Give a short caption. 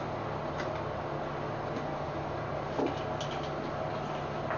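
Steady low mechanical hum of a fan, with a few brief clicks and knocks of things being handled.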